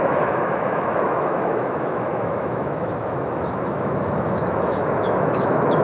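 Distant jet noise from an Air Europa Boeing 787 rolling out on the runway just after touchdown, a steady rush that eases slightly in the middle and swells again near the end. From about halfway, a small bird chirps repeatedly with short falling notes.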